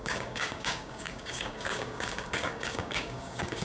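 A deck of cards being shuffled by hand: a soft, irregular run of sharp card clicks, several a second.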